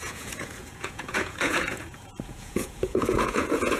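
Hot Wheels cars in plastic blister packs on cardboard cards being handled and shuffled: a run of light clicks, taps and plastic rustles, busier in the last second or so.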